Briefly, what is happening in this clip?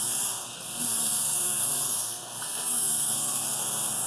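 Senegal parrot mimicking a demolition hammer: a buzzing, rolled "rrrrrrr" made in about five long stretches with short breaks between them.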